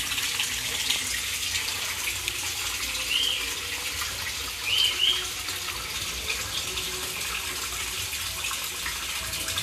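Water from a small pond waterfall splashing steadily into a koi pond. A bird chirps briefly once about three seconds in and twice about five seconds in.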